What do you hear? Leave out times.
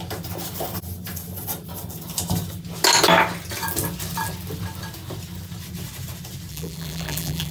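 Toothbrush and gloved fingers scrubbing a chrome shower valve trim plate: a faint scrubbing hiss broken by scattered clicks and taps on the metal.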